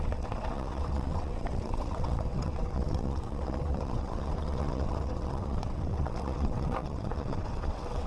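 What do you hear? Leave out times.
Wind buffeting the GoPro of a Canyon Nerve mountain bike riding down a rough trail, with scattered clicks and rattles from the bike over the ground.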